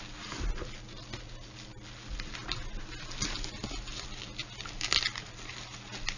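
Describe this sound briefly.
Packing material being unwrapped by hand from a boxed Funko Pop vinyl figure.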